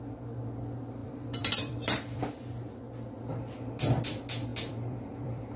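Kitchenware clattering as a pot and utensils are handled: sharp metallic clinks and knocks, a couple about 2 s in, a quick run of four about 4 s in and one more near 6 s, over a steady low hum.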